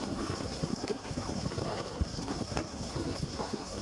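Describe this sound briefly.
Water spraying and splashing inside a running LG dishwasher during the wash: jets from the spray arms drum irregularly on the dishes, racks and camera, over a steady high hiss.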